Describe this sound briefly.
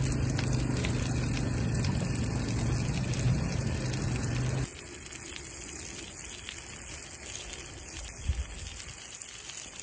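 Steady rushing of a flowing river.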